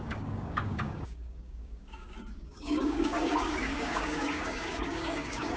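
Toilet flushing, water running and swirling into the bowl, starting about two and a half seconds in and going on steadily.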